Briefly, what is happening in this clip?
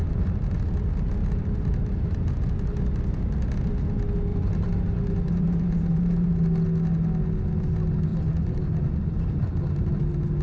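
Airbus A320 cabin noise while rolling on the runway after landing: a steady low rumble of wheels and airframe under the hum of the jet engines, whose tones drift slowly lower.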